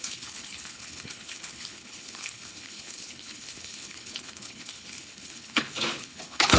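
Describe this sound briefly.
Potato pieces frying in ghee in a stainless steel pan.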